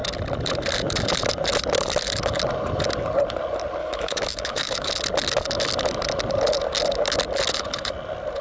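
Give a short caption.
Mountain bike rolling down a dirt forest trail, heard through a handlebar-mounted camera.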